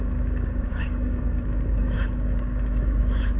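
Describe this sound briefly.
Steady low underwater rumble with a constant hum, picked up by a camera under water, with a few faint clicks.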